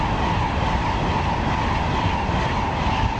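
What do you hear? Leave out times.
Virgin Trains Class 390 Pendolino electric train running through the station at speed.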